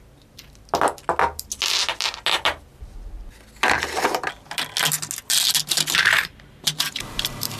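Zinc-plated steel pipe fittings, a bolt, nuts and a washer clinking and clattering as they are handled and dropped into a plastic tub: a string of sharp metallic clicks in several quick bursts.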